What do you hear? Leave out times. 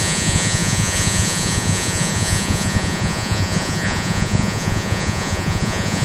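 CSX freight train of open hopper cars rolling past with a steady low rumble of wheels on rail.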